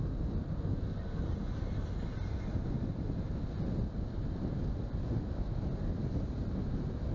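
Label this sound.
wind noise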